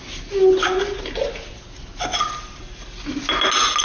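A piston and tapered ring compressor scraping and clinking against an engine cylinder bore, pushing a piston ring farther down the bore to check its end gap. Scattered small scrapes and clicks lead to a cluster of ringing metal clinks near the end, the loudest part.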